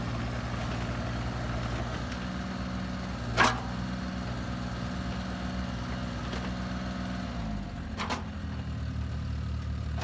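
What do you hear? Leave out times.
Bobcat mini excavator's diesel engine running steadily while the boom and bucket are worked.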